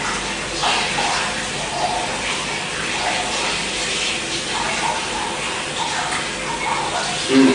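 Steady rushing noise that holds at one level, with faint voices in the background.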